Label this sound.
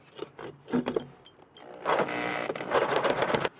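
reciprocating saw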